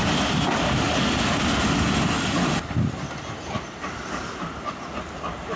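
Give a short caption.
Railway passenger coaches rolling past close by, a loud steady rumble with sharp clicks as the wheels cross rail joints.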